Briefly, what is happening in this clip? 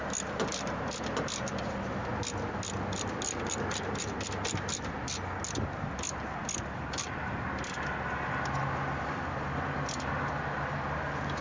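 Steady running noise and low hum of a refrigeration condensing unit, with many small, sharp metallic clicks from hand tools and wiring being worked on it.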